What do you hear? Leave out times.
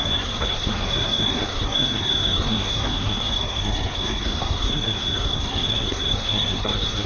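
A steady high-pitched whine held on one pitch throughout, with faint scuffs and taps of footsteps on stone steps beneath it.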